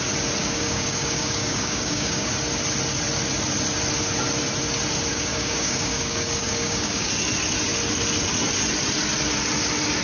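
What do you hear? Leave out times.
Industrial shredder and its pneumatic conveying blower running steadily: a continuous machine hum with a rush of air and a few steady tones.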